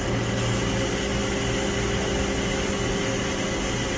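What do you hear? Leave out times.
Matsuura ES-450 CNC vertical machining center running with a steady mechanical hum and several held tones.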